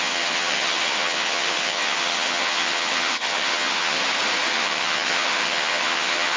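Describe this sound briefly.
Creek water cascading over rock ledges into a pool: a steady, loud rushing hiss of a small waterfall.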